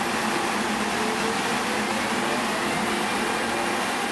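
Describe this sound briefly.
An MTR electric passenger train runs close past at speed, with a steady rush of steel wheels on rail and a faint hum from the motors.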